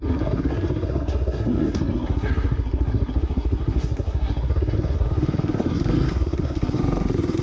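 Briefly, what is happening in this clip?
Dirt bike engine working under load on rough ground, with repeated bursts of throttle.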